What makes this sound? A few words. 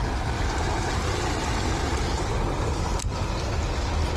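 wind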